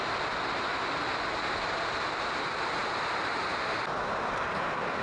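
Steady rushing hiss of waterfalls and cascading water, with the brighter, higher part of the hiss dropping away about four seconds in.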